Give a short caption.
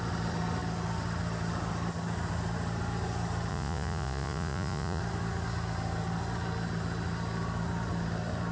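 Tuned Mitsubishi Lancer on an all-wheel-drive chassis dynamometer during the coast-down losses test after a power run: the car's engine and the dyno's spinning rollers make a steady low drone while the rollers slow down.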